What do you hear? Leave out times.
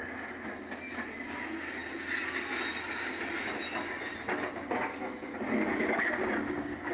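JCB crawler excavator working on rock and gravel: its engine running under the metallic clanking, squealing and scraping of steel tracks and bucket, with sharp knocks now and then.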